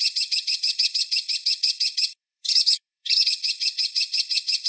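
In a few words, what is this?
eagle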